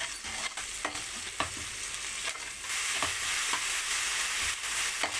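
Shallots, onions and dried red chillies sizzling in hot oil in an aluminium kadai, with the steel ladle clicking and scraping against the pan as it stirs. About halfway through, as tomatoes go in, the sizzle gets louder.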